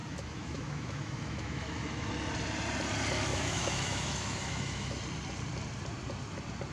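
Road traffic noise: a steady low rumble with one vehicle passing, growing louder to a peak near the middle and then fading.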